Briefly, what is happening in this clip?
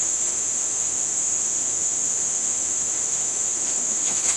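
Forest insect chorus: one steady, high-pitched buzzing drone that holds unbroken throughout.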